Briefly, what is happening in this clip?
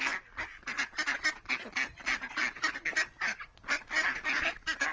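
Ducks quacking.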